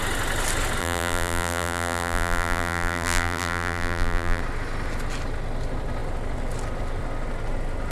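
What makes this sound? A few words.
outdoor ambience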